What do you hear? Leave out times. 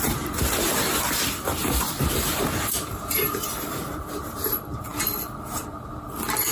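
Rummaging in a cardboard box of packing: rustling with a few sharp clicks and light knocks as metal exhaust parts are handled and lifted out.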